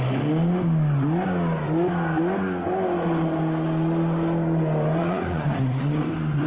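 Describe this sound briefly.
Škoda rally car engines revving hard through a corner, one car after another, the pitch climbing and dropping repeatedly with throttle lifts and gear changes.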